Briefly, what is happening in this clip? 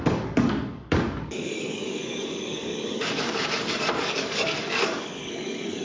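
A few quick knocks.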